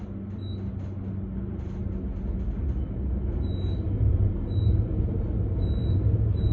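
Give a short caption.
Cab of an Otis Elevonic 401 traction elevator, modernized with a Kone ReVolution drive, climbing at speed (rated 900 ft/min).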